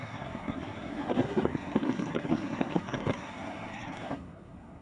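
Bruder 963 RC track loader driving and turning, its small electric motors whining steadily, with about two seconds of rapid crackling and clatter from its tracks and dozer blade on gravel. The sound cuts off abruptly about four seconds in.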